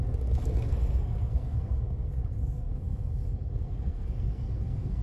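Steady low rumble of a car driving along, road and engine noise heard from inside the cabin.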